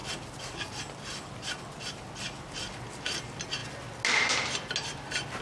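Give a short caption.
Metal clicking and clinking as a steel slide-hammer puller flange is unbolted from the wheel studs of a rear axle hub.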